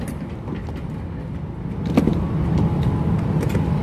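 Claw machine's motor running steadily as the claw moves over the prizes, with a few light clicks; a click about two seconds in, after which the hum is a little louder.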